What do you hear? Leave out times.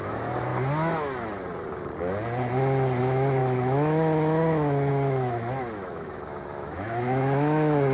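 Chainsaw cutting up a fallen tree trunk.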